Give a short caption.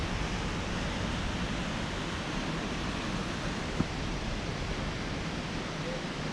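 Steady rush of creek water and falls in the canyon below the bridge, an even hiss with two small clicks.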